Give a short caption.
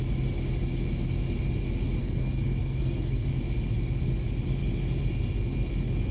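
Cabin sound near the rear of a McDonnell Douglas MD-88, from its tail-mounted Pratt & Whitney JT8D turbofan running during a single-engine taxi. It is a steady, loud low drone.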